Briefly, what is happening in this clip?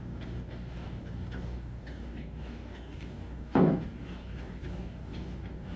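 Spring Flamingo bipedal robot walking.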